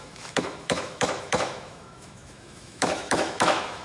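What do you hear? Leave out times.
Hammer driving nails into plywood formwork boxes.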